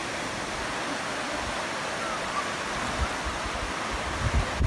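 Steady rush of river water flowing below. From about three seconds in, wind buffets the microphone with irregular low thumps, the strongest near the end.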